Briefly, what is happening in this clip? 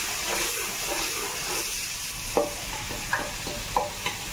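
Ginger-garlic-onion paste sizzling in hot oil in an earthen pot as it is stirred with a metal spoon.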